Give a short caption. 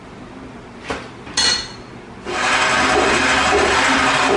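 Kitchen work: a knock and a ringing clink of kitchenware.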